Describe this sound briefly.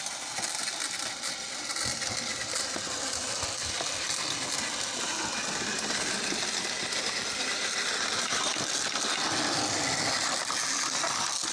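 Battery-powered Plarail toy trains running on plastic track: small electric motors and gears whirring, with scattered clicks and rattles.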